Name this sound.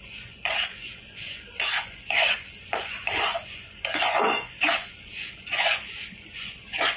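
stirring pan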